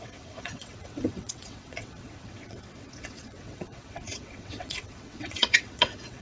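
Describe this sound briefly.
Close-miked chewing and mouth sounds, with scattered sharp clicks of a metal fork and spoon scraping and tapping against a glass bowl and plate.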